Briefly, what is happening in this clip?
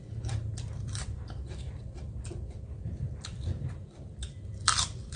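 A person eating by hand and chewing food close to the microphone, with scattered wet mouth clicks and a few louder smacks, over a low steady hum.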